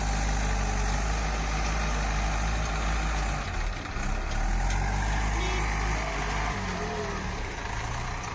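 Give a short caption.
Bull Challenger CH76 backhoe loader's diesel engine running steadily while its front bucket pushes soil.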